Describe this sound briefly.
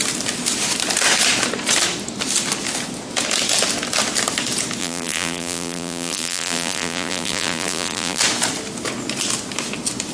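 Magazine paper crinkling and rustling in irregular crackles as the sheet is handled, pressed onto and peeled off wet spray paint.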